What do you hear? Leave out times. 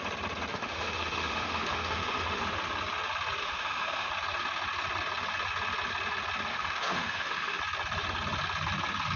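Sonalika DI 50 RX tractor's diesel engine running steadily under load as the tractor drives into a flooded, muddy paddy field.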